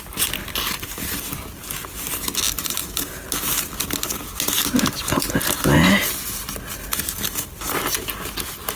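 Paper pages rustling and crinkling, with many small irregular clicks and taps, as hands push a folded paper signature into a journal's twine binding. A brief low murmur from a voice about five and a half seconds in.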